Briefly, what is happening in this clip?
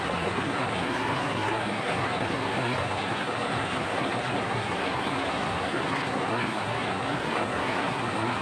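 River water rushing steadily over rocks and boulders, an even, unbroken splashing noise.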